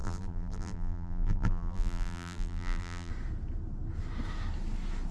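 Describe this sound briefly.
Cabin sound of a BMW 530i Touring with a 2.0-litre turbo engine driving slowly.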